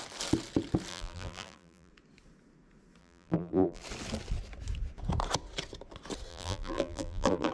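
Plastic packaging crinkling and rustling as car parts are unwrapped, then, after a short lull, scattered clicks and knocks of metal parts (idler pulleys, tensioner, water pump) being handled and set down on a plywood bench.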